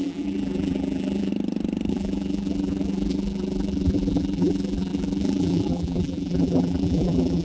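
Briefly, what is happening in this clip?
Engine of an ESM T-28 radio-controlled model plane idling steadily as the plane taxis on the ground after landing, its pitch wavering slightly up and down a couple of times.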